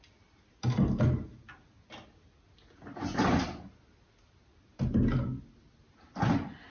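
Thin wooden slats of kindling being laid into a fireplace firebox, knocking and clattering against each other in a series of short separate clatters, the loudest near the end.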